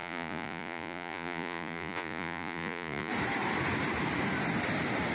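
Sea surf breaking and washing up a sandy beach: a steady rush of waves.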